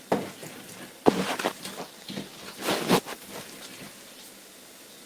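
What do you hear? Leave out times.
Wooden pestle grinding a wet pepper mash in an earthenware bowl.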